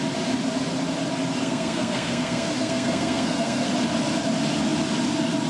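Water-driven stone flour mill running: the millstone turning and its water wheel below make a steady, loud rumble as wheat grain feeds in to be ground into flour.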